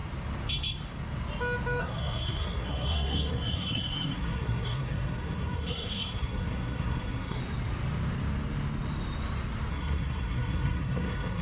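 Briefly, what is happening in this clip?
Busy street traffic: motor vehicle engines running close by.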